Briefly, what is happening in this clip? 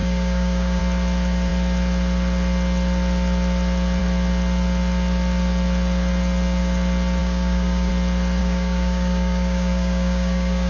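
Steady electrical mains hum, a low buzz with a few fixed higher tones, unchanging and with nothing else heard over it.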